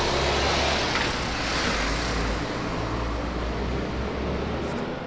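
Steady city street traffic noise with a low rumble from passing vehicles, cutting off abruptly near the end.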